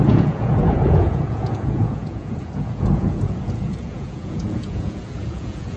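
A long roll of thunder, loudest at the start and rumbling away over the next several seconds, with steady heavy rain pouring.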